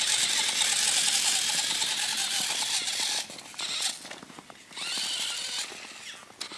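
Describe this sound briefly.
Electric motor and gear drive of a battery-powered remote-control quad bike whining in bursts as it is driven over snow.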